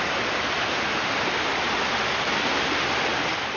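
Steady rushing beach ambience of wind and sea, with no distinct events, beginning to fade out near the end.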